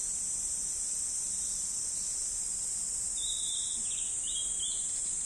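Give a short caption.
Steady high-pitched drone of insects.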